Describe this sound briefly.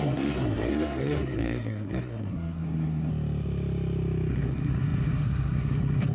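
Stunt motorcycle engine under throttle during wheelies.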